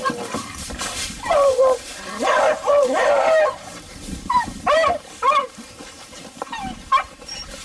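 Beagles yelping and whining as they are let out of a dog box: a few short yelps, a longer drawn-out cry about two and a half seconds in, and a sharp yip near the end.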